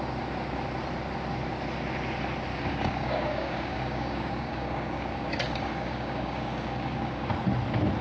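Steady hum of a coach bus idling, with a sharp click or two as a side luggage-compartment door is pushed shut and latched, and a few dull knocks near the end.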